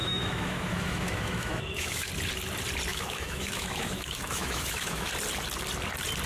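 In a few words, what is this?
running water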